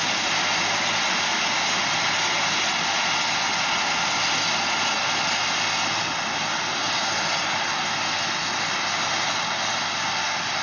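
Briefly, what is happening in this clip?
John Deere S680 combine harvester running while harvesting.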